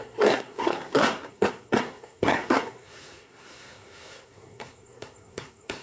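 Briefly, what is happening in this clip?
Clear plastic jar of coloured pieces being handled and shaken.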